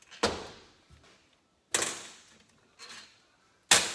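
Three sharp metal clanks about a second and a half apart, each with a short ringing tail, the last one the loudest: removed crankcase bolts being set down on a steel bench top.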